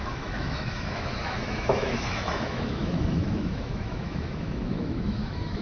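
Steady low rumble of wind on the microphone mixed with the wash of small waves breaking on a sandy shore, with one sharp knock about two seconds in.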